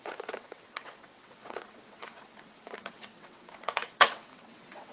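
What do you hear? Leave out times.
Packaging being opened and handled.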